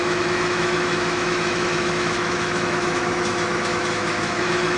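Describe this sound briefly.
Tow truck's engine idling steadily.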